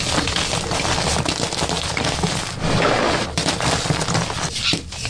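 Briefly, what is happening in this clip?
Hands crushing and crumbling dyed gym chalk blocks: continuous dry crunching and crackling of chalk chunks and powder.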